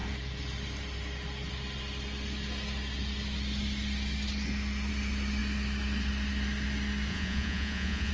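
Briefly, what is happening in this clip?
Bambu Lab A1 Mini 3D printer running a print, its motors and fans making a steady hum with a constant low tone.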